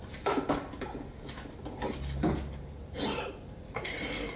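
Several short knocks and clicks of sauce bottles and food being handled on a kitchen counter.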